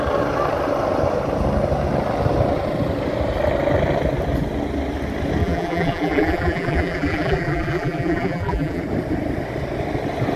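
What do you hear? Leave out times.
Steady low engine drone under an even rushing noise, holding level throughout.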